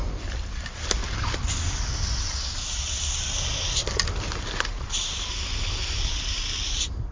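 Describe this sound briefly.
Aerosol spray-paint can hissing in long bursts with short breaks between strokes as black outlines are sprayed onto rough concrete.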